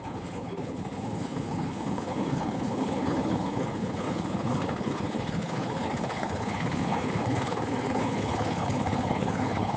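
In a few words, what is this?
auto rickshaw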